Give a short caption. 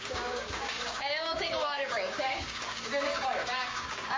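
Indistinct chatter of several people in a small room, with scattered light clacks and knocks through it.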